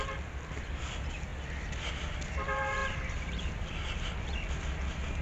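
A bird calls twice, a short call near the start and another about two and a half seconds in, over a steady low rumble.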